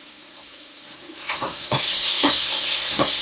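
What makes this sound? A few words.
frying food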